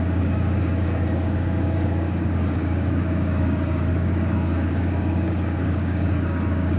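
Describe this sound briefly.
MTZ 1221.5 tractor's diesel engine running steadily under load as it pulls a subsoiler, heard from inside the cab as an even, unchanging low drone.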